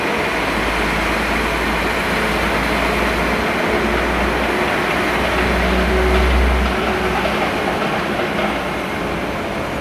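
Transport for Wales diesel multiple unit running past with a steady rumble that swells about five and a half to six and a half seconds in.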